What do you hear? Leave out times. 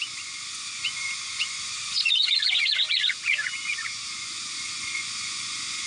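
Sooty-headed bulbuls (kutilang) calling in several bouts of quick, bubbly chirps over a steady high hiss.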